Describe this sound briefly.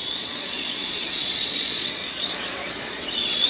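F69 toy quadcopter's small motors and propellers whining at a high pitch in flight, the pitch rising and falling as the drone speeds up and turns.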